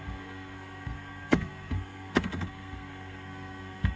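A handful of sharp computer-keyboard key clicks, mostly clustered in the middle with one more near the end, over a steady electrical hum.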